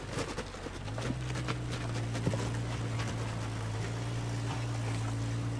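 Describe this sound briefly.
Jeep Cherokee XJ driving, heard from low beside the front wheel.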